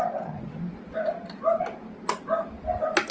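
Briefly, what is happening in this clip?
Short, repeated high whines from an animal, with sharp clicks and knocks of plastic sewing-machine parts being handled.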